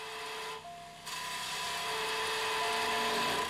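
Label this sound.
wood lathe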